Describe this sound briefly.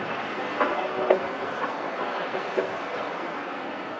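CAT 374F excavator with its C15 ACERT diesel running under load as it swings and lowers its boom.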